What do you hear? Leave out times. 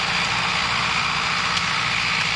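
Zetor Proxima 90 Plus tractor's diesel engine running steadily as it skids logs.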